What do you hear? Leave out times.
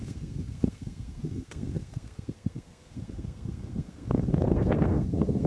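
Wind rumbling and buffeting on the camera microphone, with rustling handling noise.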